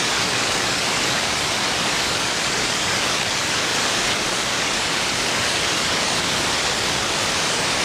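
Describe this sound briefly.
Steady hiss of receiver static from an SDRplay RSP1 software-defined radio in AM mode, tuned to a quiet aircraft-band air traffic control channel between transmissions.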